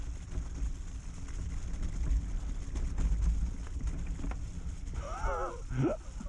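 Mountain bike riding down a muddy, leaf-covered trail: a steady rumble of tyres and wind on the microphone, with scattered rattling clicks from the bike. About five seconds in, a brief wavering cry rises over it.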